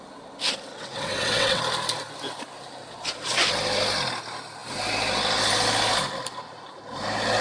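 Ford Kuga SUV engine revving in four surges of about a second each, with tyres churning in mud and snow as it works up a slippery slope.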